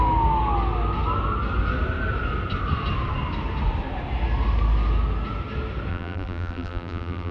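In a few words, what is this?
siren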